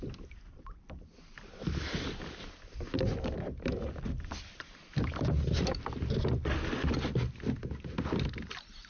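Irregular knocks, bumps and splashes on and around a sit-on-top fishing kayak as it is handled at sea, the louder clusters coming in the middle and near the end.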